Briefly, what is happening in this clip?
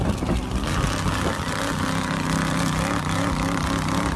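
Heavy wind and road noise from a moving vehicle, with a vehicle engine running at steady high revs alongside an off-road race truck.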